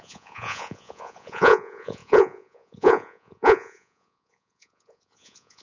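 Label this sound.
dog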